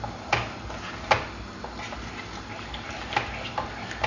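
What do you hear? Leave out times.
Wooden spoon stirring a cream and black-pepper sauce in a pan, with scattered light knocks of the spoon against the pan.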